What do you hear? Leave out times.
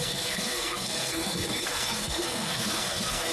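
Kitchen tap running steadily onto plates in a sink as dishes are washed by hand.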